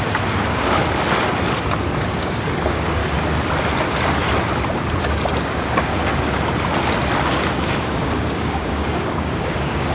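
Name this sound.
water waves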